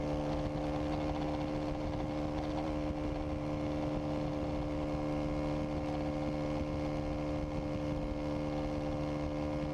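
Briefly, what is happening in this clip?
Sport motorcycle engine running at a steady cruising pace.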